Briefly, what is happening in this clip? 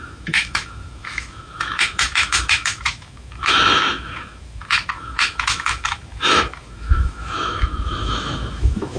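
Buttons on a small plastic handheld remote for battery LED lights, clicked faintly over and over in quick runs of several presses with short pauses between.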